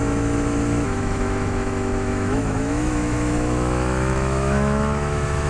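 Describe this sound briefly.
Ducati Monster 821's L-twin engine pulling under way.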